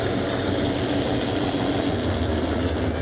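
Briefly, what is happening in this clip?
A John Deere 332G skid steer's diesel engine driving a MUSKOX 22-78 hydraulic snowblower attachment.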